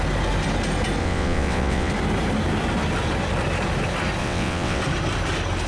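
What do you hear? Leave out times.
Diesel locomotive running light, with no coaches, passing close by: a loud, steady engine drone with a deep hum, and the rattle and clicks of its wheels on the rails.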